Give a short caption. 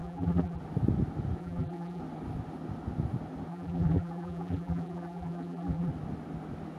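Graphite pencil sketching on a paper drawing pad: irregular short strokes and scrapes as lines are drawn, over a steady fan-like hum.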